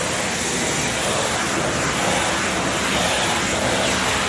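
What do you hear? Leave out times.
Hard-surface extraction wand spraying water onto ceramic tile and vacuuming it back up: a loud, steady rushing roar of suction airflow.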